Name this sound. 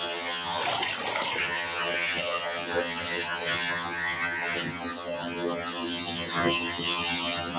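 running water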